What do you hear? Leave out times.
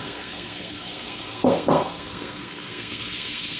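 Baking soda and vinegar fizzing.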